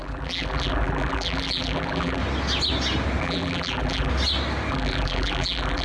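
Small birds chirping: short, sharp calls repeated in little clusters over a steady low rumble.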